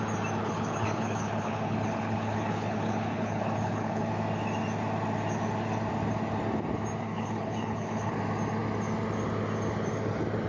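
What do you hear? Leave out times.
Truck-mounted borehole drilling rig running: a steady diesel engine drone with a deep hum under a noisy rush.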